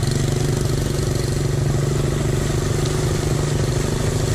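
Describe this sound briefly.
Motorcycle engine running steadily at low speed, heard from on the bike.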